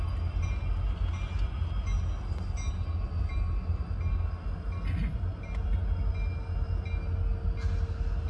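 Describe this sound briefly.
CN diesel-electric freight locomotives passing slowly, their engines giving a heavy rumble that grows louder.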